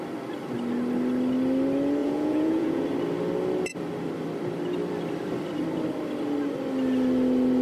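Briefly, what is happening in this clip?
Bus engine heard from inside the cabin under way, its note stepping down and climbing again with gear changes and throttle.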